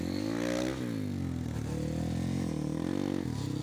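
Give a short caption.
Dirt bike engines revving hard, rising and falling over and over as the bikes claw up a steep rutted trail.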